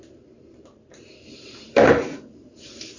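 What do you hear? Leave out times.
Handling noises.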